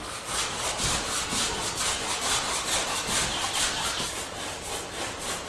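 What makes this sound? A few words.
paintbrush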